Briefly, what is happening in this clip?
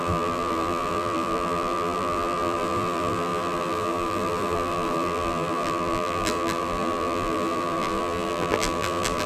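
Diesel air heater running: a steady blower-fan whine over a hiss.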